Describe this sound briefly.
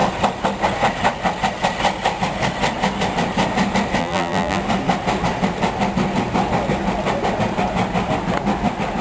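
Bulleid West Country class steam locomotive 21C123 'Blackmoor Vale' pulling away, its exhaust beating in a quick, steady rhythm that fades as it draws away.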